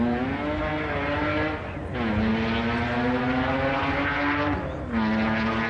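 BMW Compact rally car's engine accelerating, its pitch climbing steadily in each gear. It cuts out briefly about two seconds in and again about five seconds in for upshifts, each time picking up at a lower pitch.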